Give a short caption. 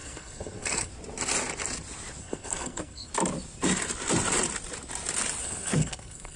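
Steel cooking pot and gear being handled, giving irregular knocks and clatter.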